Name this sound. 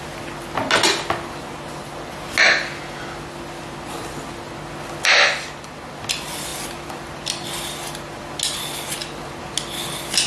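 vegetable peeler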